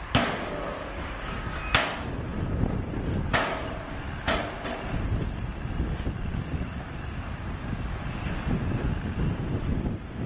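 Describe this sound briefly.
Tatra Jamal dump truck's diesel engine running under a steady low rumble while the raised tipper body empties its soil.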